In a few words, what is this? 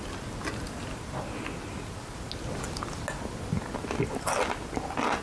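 chewing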